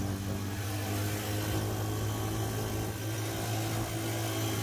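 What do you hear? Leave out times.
Quad bike (ATV) engine running under way on sand, holding steady revs with its note stepping up and down.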